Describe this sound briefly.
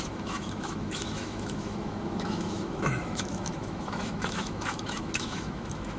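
Close-miked chewing and wet mouth smacks from eating a burrito bowl, with clicks of a plastic fork scraping food from a fiber bowl.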